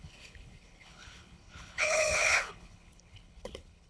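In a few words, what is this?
chicken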